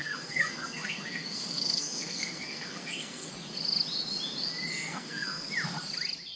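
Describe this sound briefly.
Forest ambience.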